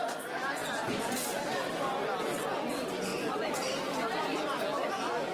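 Many people talking at once in a large, echoing hall: a steady babble of crowd chatter with no single voice standing out.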